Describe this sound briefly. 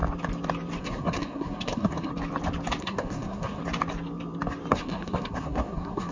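Wire whisk beating pumpkin pie filling in a glass bowl: quick, irregular light clicks of the wires against the glass with the soft slosh of the liquid filling, over a faint steady hum.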